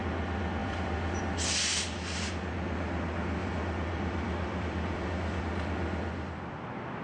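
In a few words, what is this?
train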